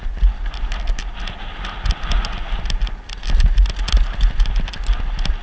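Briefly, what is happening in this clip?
Mountain bike running fast down a rough dirt trail, with dense, irregular clattering and knocking from the bike over the bumps and a low rumble of wind buffeting the microphone.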